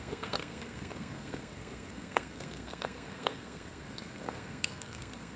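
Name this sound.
chewing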